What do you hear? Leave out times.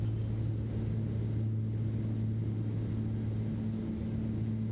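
Saab 2000's Rolls-Royce AE 2100 turboprop engines and propellers at takeoff power, heard inside the cabin: a loud, steady low drone over a rushing noise.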